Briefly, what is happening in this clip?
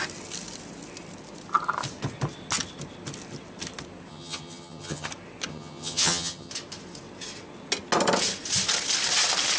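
Aluminium foil crinkling and rustling as it is handled, with scattered small clicks and knocks.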